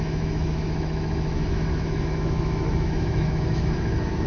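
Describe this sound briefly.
Interior noise of a San'yō Line electric train running: a steady rumble of wheels on rails.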